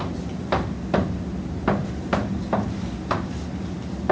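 Chalk tapping and scraping on a blackboard while words are written: a string of short, irregular clicks, about eight in all.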